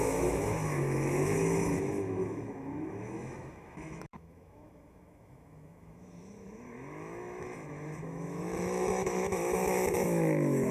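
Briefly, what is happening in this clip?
Drift cars' engines revving up and down in repeated sweeps as they slide around the track, with tyre squeal.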